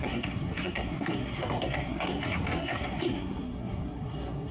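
Wire balloon whisk beating warm milk and fresh cream in a plastic bowl, its wires clicking against the bowl about three times a second. The whisking stops about three seconds in.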